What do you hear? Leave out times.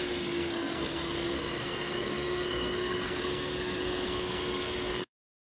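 Upholstery extractor's vacuum motor running with a steady whine as its nozzle draws over a cloth car seat. It comes in several short clips, each cutting off abruptly into a brief silence.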